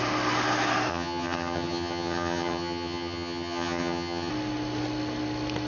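A steady low mechanical hum with a faint hiss and a small click near the end.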